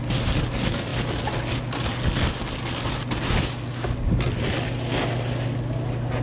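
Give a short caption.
Kitchen tap water running over raw shrimp in a glass bowl as they are rinsed, with a couple of sharp knocks.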